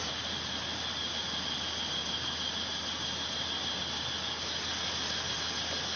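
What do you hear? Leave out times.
A steady, high-pitched drone of forest insects.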